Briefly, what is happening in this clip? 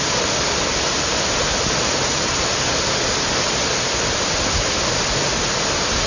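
Waterfall falling close by: a steady, dense rush of water. A few brief low thumps rise out of it.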